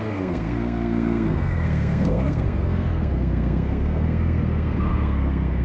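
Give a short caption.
Kawasaki KX250 four-stroke single-cylinder motocross engine, heard close up from a camera mounted on the bike. It revs briefly, its pitch sweeping up and down.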